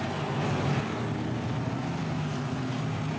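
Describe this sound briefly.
Dirt-track race car engines running steadily at speed on the oval, with no let-up.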